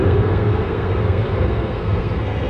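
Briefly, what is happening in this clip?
Boeing 747 freighter's four jet engines at takeoff power during the takeoff roll.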